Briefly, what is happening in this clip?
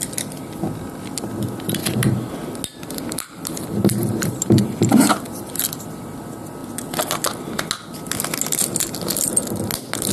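A Hyundai i10 flip key fob and its metal key rings being handled: scattered plastic clicks and metal clinks in short bursts, with quiet gaps between.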